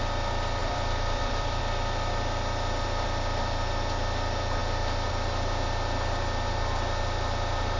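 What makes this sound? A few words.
air compressor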